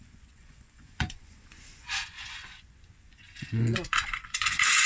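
Corn kernels rattling and clinking against a metal cooking pot, loudest in the last second, after a single sharp click about a second in.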